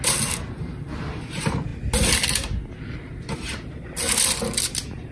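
A spatula scraping across a parchment-lined metal baking sheet as it slides under baked biscuits one at a time, three short rasps a couple of seconds apart.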